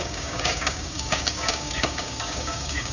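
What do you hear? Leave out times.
Food sizzling in hot oil in a frying pan, with metal tongs clicking and scraping against the pan as it is stirred.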